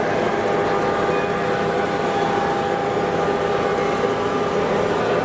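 Model freight trains running on a large layout, a steady rolling noise.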